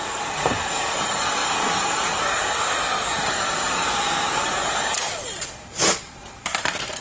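Electric heat gun blowing steadily, then switched off a little past halfway, its whine falling as it winds down. A sharp knock and a few small clicks follow.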